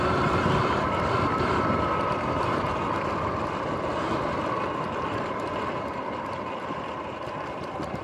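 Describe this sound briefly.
Sur-Ron X electric dirt bike's motor whining under a steady rush of riding noise; the whine climbs in pitch as the bike speeds up, holds.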